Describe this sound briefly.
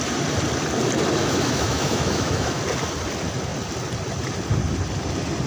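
Sea surf washing and breaking around shoreline rocks: a steady rush of waves that swells and eases, with wind on the microphone.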